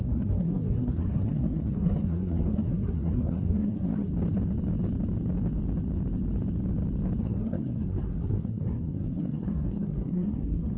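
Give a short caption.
Cabin noise inside a Boeing 737 airliner rolling on the ground.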